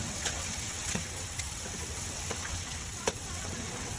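Eggs frying in oil in a large wok, sizzling steadily, while a metal spatula clinks and scrapes against the wok several times as they are stirred.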